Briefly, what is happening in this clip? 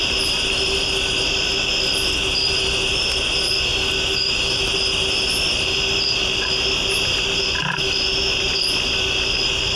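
Night insect chorus in woodland.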